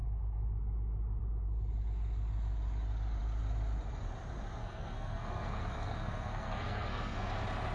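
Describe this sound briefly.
Crawler bulldozer's diesel engine running loud and steady under load as it pushes soil, its note shifting a little as it works.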